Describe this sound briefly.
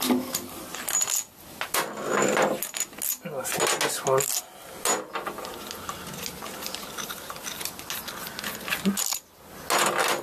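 Tools and rusty metal parts of a Copeland refrigeration compressor clinking and knocking as it is taken apart: a string of sharp metallic clicks and knocks in clusters, with short pauses.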